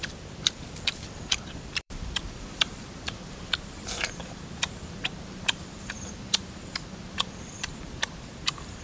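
Sharp, evenly spaced clicks repeating about two times a second over a faint steady low hum.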